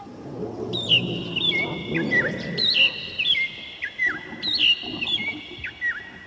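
Recorded birdsong played in an echoing museum hall: short chirp calls every half second or so, each trailing off in a long ring, over a low room murmur.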